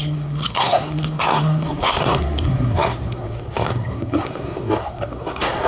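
Close-up biting and chewing of crispy battered fried chicken, a run of irregular crisp crunches, with a low hum underneath at times.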